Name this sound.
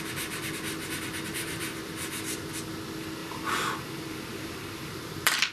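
pastel pencil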